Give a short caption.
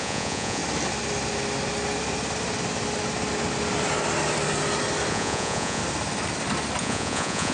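Kubota mini excavator's diesel engine running steadily as it digs and swings loads of soil, with a tone that rises and falls as the arm works.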